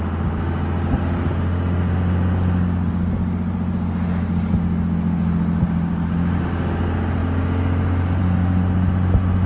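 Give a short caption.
Engine and road noise heard from inside a slowly moving vehicle: a steady low drone whose pitch shifts up and down as the vehicle speeds up and slows.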